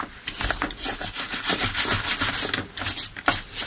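Toothbrush bristles scrubbing a diecast metal model car body with toothpaste: quick back-and-forth scratchy strokes, about three or four a second. The strokes scrub off paint that a stripper has already loosened.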